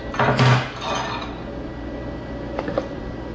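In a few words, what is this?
MIG welder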